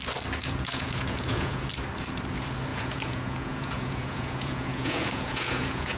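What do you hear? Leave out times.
Sterile peel-pack wrapper of a syringe cap crinkling and crackling as gloved hands open it and handle the cap, with many small sharp clicks and rustles. A steady low hum runs underneath.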